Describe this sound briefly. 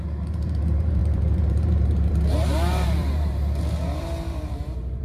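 Combine harvester's diesel engine running with a steady low drone as the machine creeps along a narrow track. Four brief rising-and-falling whines sound over it.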